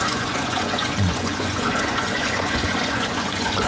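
Aquarium filter and air bubbles: a steady sound of running, bubbling water with small ticks of bursting bubbles.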